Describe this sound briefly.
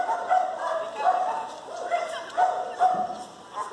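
A dog barking repeatedly in short, evenly pitched barks.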